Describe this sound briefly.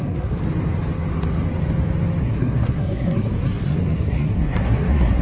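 Steady low rumble of a van driving over hard-packed beach sand on aired-down tyres, heard from inside the cabin.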